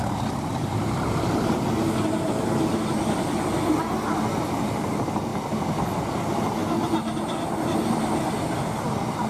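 Train of Orion Class 768 parcels units running past at speed behind a Class 37 diesel locomotive: a steady, loud rumble of wheels on rail with clickety-clack over the rail joints.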